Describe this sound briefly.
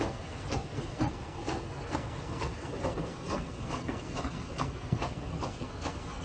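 Southern Railway Q1 0-6-0 steam locomotive working past with a train of coaches.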